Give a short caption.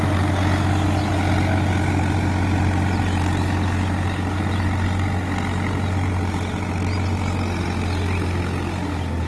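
Diesel tractor engine running steadily under load while it drives a rotary tiller through a flooded rice paddy, a low even drone.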